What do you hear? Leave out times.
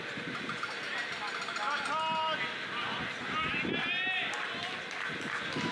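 Ballfield voices: players and spectators shouting and chattering.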